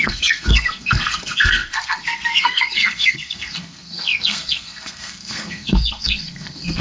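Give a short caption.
Several chickens clucking and calling in short, rapidly repeated notes.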